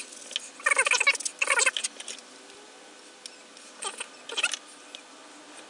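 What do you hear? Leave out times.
Handling noise: fingers rubbing and scraping on a plastic model aircraft, in short scratchy, squeaky bursts with quiet gaps between them.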